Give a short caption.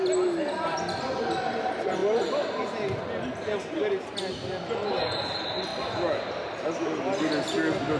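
Basketball game in a large gym: a ball bouncing on the hardwood floor, voices of players and spectators, and a few short high-pitched squeals, all echoing in the hall.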